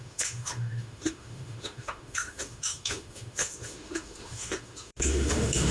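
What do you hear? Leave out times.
Close mouth sounds of someone chewing a mouthful of fried noodles.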